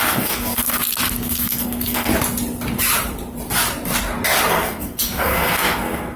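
A foil-covered baking tray being lifted and handled: aluminium foil crinkling and rustling in irregular bursts over a faint steady hum.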